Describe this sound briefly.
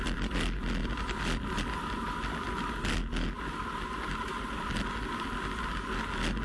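Loud, steady wind and road noise on a bicycle-mounted camera's microphone while riding at about 50 km/h, with a steady whine running through it.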